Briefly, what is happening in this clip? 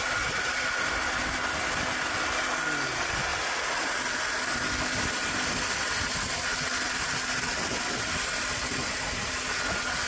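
BMW E46 320Ci's 2.2-litre straight-six, fitted with an open cone air filter, idling steadily with the bonnet open.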